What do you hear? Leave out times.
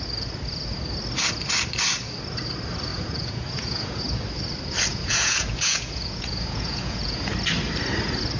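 Aerosol spray paint can hissing in about a dozen short, light bursts, singly and in quick pairs and threes, as paint is sprayed over a leaf stencil. Under it, crickets trill steadily.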